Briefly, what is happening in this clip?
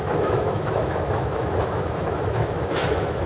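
Escalator machinery running as the escalator is ridden upward: a steady rumble with the rhythmic clatter of the steps and rollers.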